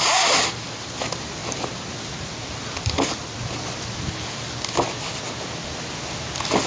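A loaded rucksack being lifted and handled during deadlifts and hang power cleans: a short, loud rustling rush about half a second in, then three brief clicks about two seconds apart.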